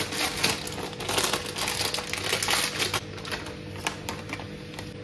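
Plastic packet of crispy flour mix crinkling as it is handled and tipped to pour the flour onto a plate. The crackling is dense for the first three seconds, then thins to scattered ticks.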